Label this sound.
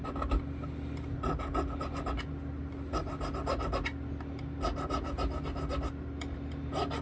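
file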